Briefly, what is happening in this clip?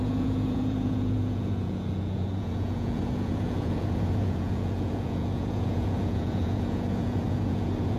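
Cirrus SR22's six-cylinder piston engine and propeller heard from inside the cockpit: a steady drone through the final approach and landing.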